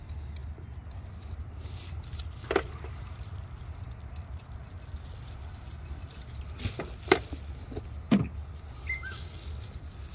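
A handful of sharp clicks and knocks, parts and tools being handled while old stock ignition coil packs are pulled from the engine, over a steady low rumble.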